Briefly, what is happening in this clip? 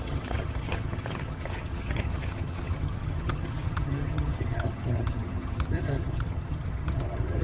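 Wind noise on the camera microphone.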